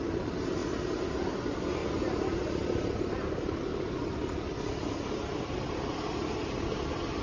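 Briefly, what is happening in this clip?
Steady rushing roar of a busy charcoal grill with chicken grilling in wire baskets over the coals, with voices in the background.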